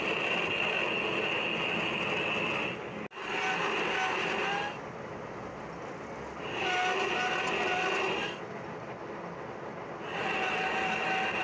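Metal lathe screw-cutting a coarse thread into a metal shaft with a single-point tool. Four cutting stretches of a couple of seconds each carry a steady high-pitched whine, with the quieter sound of the turning lathe between them. There is a brief dropout about three seconds in.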